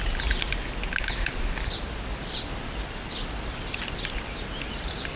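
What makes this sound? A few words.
birds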